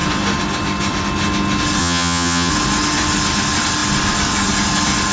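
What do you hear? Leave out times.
Steady hum of a forging cell's machinery.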